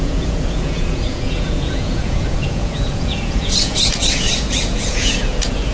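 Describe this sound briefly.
Small birds chirping faintly over a low steady outdoor hush.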